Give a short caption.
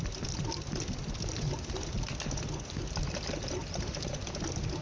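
Outdoor street ambience: a fluctuating low rumble with scattered light knocks and clicks.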